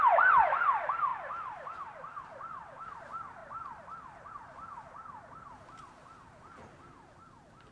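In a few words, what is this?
siren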